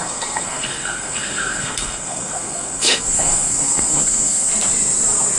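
Steady high-pitched insect chirring, with faint handling noises of bokbunja (black raspberry) juice being poured through a funnel into plastic bottles, including two light knocks about one and a half and two and a half seconds in.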